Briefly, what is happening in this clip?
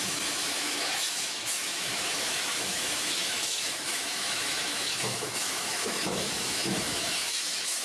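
CNC laser pipe cutting machine running: a steady, loud hiss with short clicks.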